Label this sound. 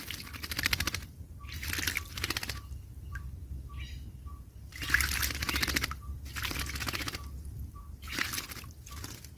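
bird bathing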